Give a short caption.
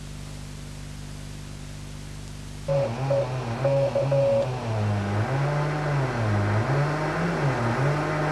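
Audio from an amateur moonbounce station's radio receiver: a low steady hum.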